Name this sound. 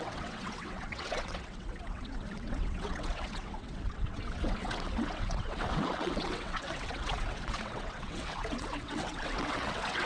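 sea waves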